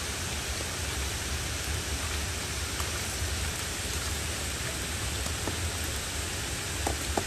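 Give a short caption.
Steady hiss of rain falling, with a few faint light clicks.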